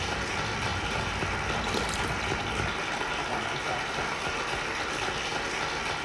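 Steady hissing, rushing noise, with a brief sharper crackle about one and a half seconds in.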